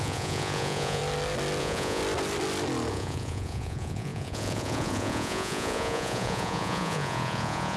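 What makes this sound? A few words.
truck engine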